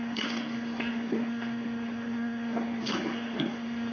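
Chewing a mouthful of soft chicken burger: faint wet squishing with a few short mouth clicks and smacks.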